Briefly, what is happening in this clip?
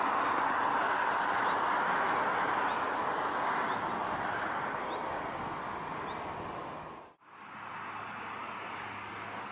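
Jet engines of a Lufthansa Airbus A320 during landing and rollout.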